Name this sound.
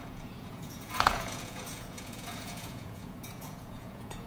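cockatiel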